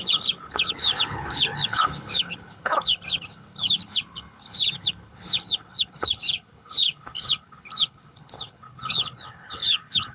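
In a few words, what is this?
chicks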